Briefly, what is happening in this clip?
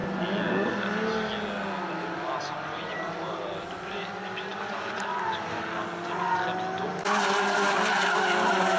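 Peugeot 208 race cars running hard on track, their engine notes rising and falling with revs and gear changes.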